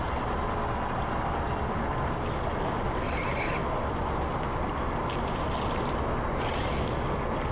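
Steady rushing noise of wind and water around a small fishing boat, even throughout, with a few faint ticks.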